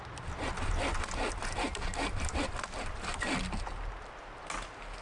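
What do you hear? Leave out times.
Bow saw cutting through a dead conifer log.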